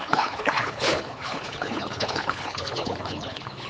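A group of domestic ducklings peeping continually in many short, high calls while they paddle and splash in a plastic basin of water, with a louder splash about a second in.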